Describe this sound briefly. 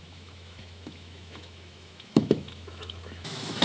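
Short sharp metallic clicks from pliers gripping and pulling on cable-rail wire at a railing post. The pliers are taking the slack out of the cables before final tensioning.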